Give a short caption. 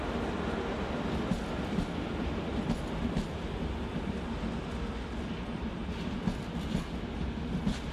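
A train rolling by on the track.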